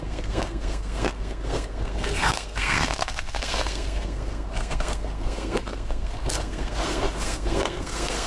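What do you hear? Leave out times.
Refrozen shaved ice being bitten and chewed, a dense run of crisp crunches and crackles.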